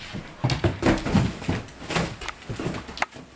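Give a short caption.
A husky and a Czechoslovakian wolfdog play-fighting: irregular scuffles and knocks of paws and bodies on the wooden floor and dog bed.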